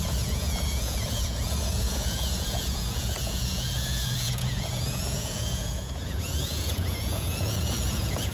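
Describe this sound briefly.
LEGO Technic RC car's electric motors and CVT gear train whining as it drives at full power, the pitch rising and falling again and again as the transmission shifts ratio.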